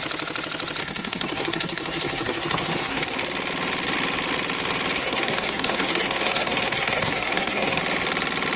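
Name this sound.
outboard motor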